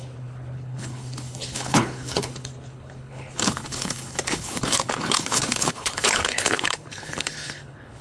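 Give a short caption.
Crinkly packaging being handled and torn open, rustling and crackling in irregular bursts over a steady low hum.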